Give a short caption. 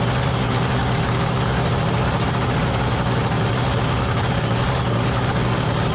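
Drag boat's racing engine running steadily in the pits, a loud, even hum that holds the same pitch and level throughout.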